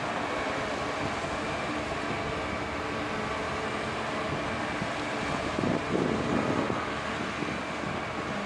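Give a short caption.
Caterpillar 320D hydraulic excavator's diesel engine running steadily under its hydraulic load as the boom and bucket dig and swing.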